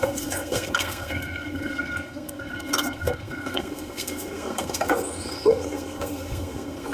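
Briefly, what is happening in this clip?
Scattered light clicks and knocks of CPVC pipes and fittings being handled and pushed into place against a wall.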